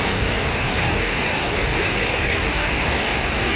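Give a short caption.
Fountain water pouring from square concrete spouts and falling into its pool: a steady, unbroken rush and splash.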